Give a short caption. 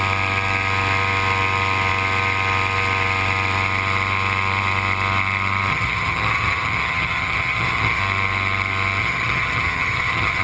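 Paramotor engine and propeller running steadily as heard from the pilot's seat in flight.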